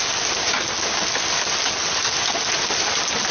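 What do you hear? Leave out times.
Hailstorm with heavy rain: a steady, dense hiss of rain, dotted throughout with sharp ticks and cracks of hailstones striking the ground.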